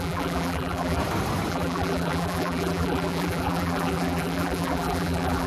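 Self-drive lift mixer machine's three-cylinder Mahindra engine running as the machine is driven along the road: a steady, dense engine and road noise.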